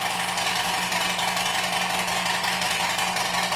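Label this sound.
motorcycle engine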